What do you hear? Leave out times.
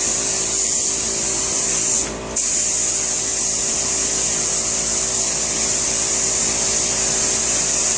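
Cup-fed spray gun on an air hose hissing as it sprays a clear finish coat onto stained oak cabinets, with a few short breaks where the trigger is let off.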